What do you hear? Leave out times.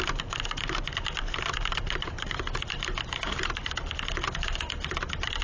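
Steady typing on a Leopold FC750R PD mechanical keyboard with Cherry MX Black linear switches and thick double-shot PBT keycaps. A continuous stream of key strikes, with a few short pauses.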